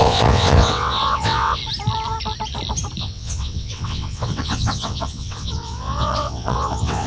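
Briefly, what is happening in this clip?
Chickens clucking on and off, with a steady high insect trill behind them.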